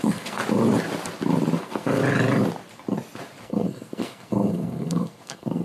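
Small dogs growling in short repeated bursts while play-fighting on a bed.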